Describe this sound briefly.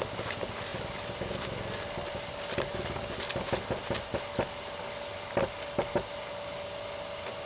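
A horse trotting on arena dirt: scattered hoofbeats.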